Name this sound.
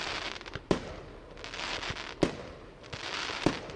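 fireworks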